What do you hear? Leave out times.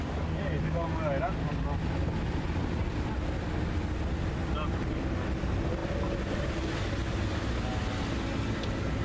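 Engine and road noise inside a moving van: a steady low rumble with a hiss of wind.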